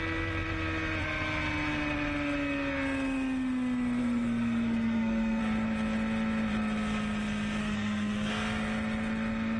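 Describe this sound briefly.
Suzuki GSX-R sportbike's inline-four engine with an aftermarket Werx exhaust, running hard at near-steady revs on track, its throttle restricted to three-quarters opening.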